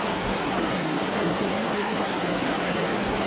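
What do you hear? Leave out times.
Steady rush of a rocky mountain trout stream running fast over a riffle.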